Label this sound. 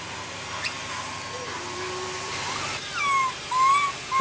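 monkey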